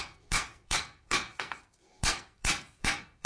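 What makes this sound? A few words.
hammer on anvil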